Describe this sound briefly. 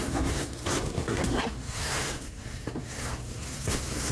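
Thin plastic grocery bag rustling and crinkling as it is handled and pulled out of a cardboard box and its knotted handles are worked loose.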